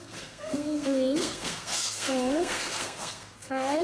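Speech only: a voice counting aloud, one short number-word about every second.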